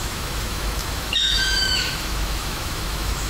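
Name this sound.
woodpecker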